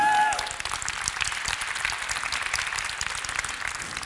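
Audience applauding: a dense patter of many hands clapping, loudest in the first half second and then holding steady.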